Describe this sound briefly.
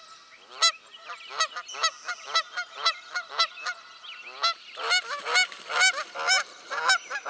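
A flock of large birds honking over and over.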